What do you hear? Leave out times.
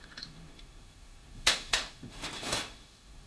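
Light metallic clicks and taps of a small hand tool working the last nut and washer off an aluminium transmission case.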